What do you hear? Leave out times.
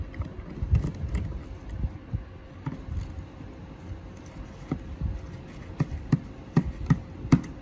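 A screwdriver and fingers working on a sand-encrusted plastic RC boat hull: scattered clicks, taps and gritty scraping.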